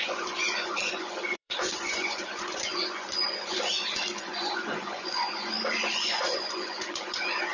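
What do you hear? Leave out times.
Steel spoon scraping and tapping as it spreads chutney over a dosa on an iron tawa: faint, irregular scrapes with short squeaky strokes.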